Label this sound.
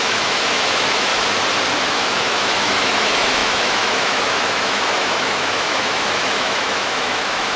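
rushing noise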